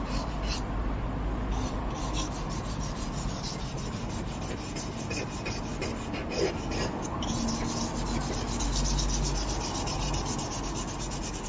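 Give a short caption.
Charcoal stick scratching across drawing paper in fast back-and-forth hatching strokes, laying down a dark shadow in the background around a drawn sphere.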